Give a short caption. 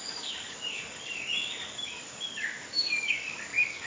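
Several small birds chirping and twittering.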